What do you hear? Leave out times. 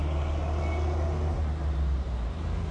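Street traffic with a motorcycle engine running steadily at idle underneath, the low hum of the Royal Enfield Himalayan's single-cylinder engine.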